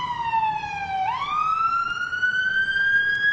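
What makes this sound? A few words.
siren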